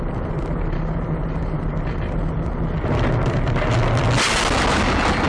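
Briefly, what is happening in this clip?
Car cabin sound on a winter road.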